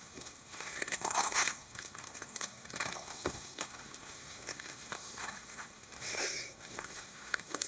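Footsteps crunching over rubble and undergrowth, with leafy branches rustling against the body while walking through overgrowth. The rustling comes in irregular bursts, with a few sharp cracks near the end.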